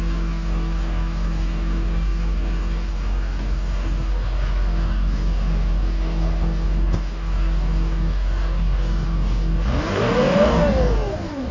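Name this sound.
truck engine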